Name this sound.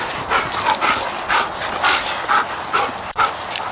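dog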